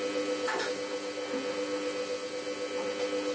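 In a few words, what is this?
washing machine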